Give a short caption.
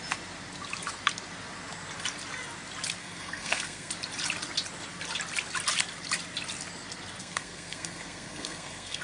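Water splashing, trickling and dripping in a metal basin as a slab of raw pork is washed by hand, with small irregular splashes throughout.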